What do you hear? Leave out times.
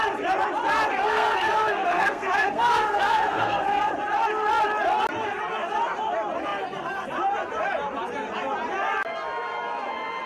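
A packed crowd of fans shouting and calling all at once, many voices overlapping.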